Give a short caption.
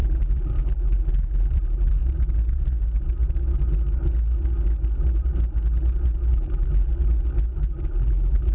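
Steady wind rumble and road vibration on a handlebar-mounted camera as a road bike climbs a paved road.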